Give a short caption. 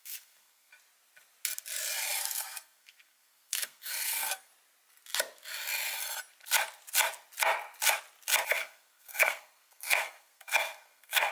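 Chef's knife cutting leek and red bell pepper on a bamboo cutting board, in runs of short strokes.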